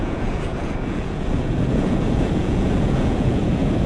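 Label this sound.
wind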